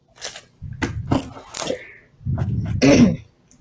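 A beatboxer starting up: a few sharp mouth clicks at uneven spacing, then a longer throaty, breathy sound near the end, not yet a steady beat.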